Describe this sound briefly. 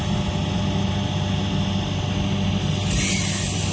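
Electric commuter train pulling slowly into a station: a steady low hum of its motors and wheels on the rails.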